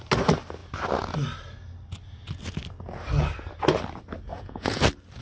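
Boots crunching on packed snow close to the microphone, about five sharp separate crunches and knocks with gaps between them.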